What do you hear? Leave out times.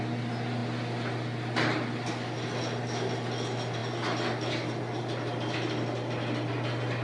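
Rail-type garage door opener running with a steady low hum as a sectional steel garage door rolls open along its tracks, with light clicks and rattles throughout.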